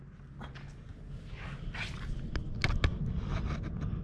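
Footsteps and handling noise on a concrete floor over a steady low rumble, with a few sharp clicks or knocks about three seconds in.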